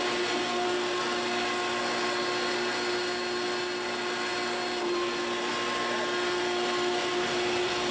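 Table-mounted router running steadily at speed: a continuous motor whine with the rush of the spinning bit, while a workpiece in a fixture is guided around the bit.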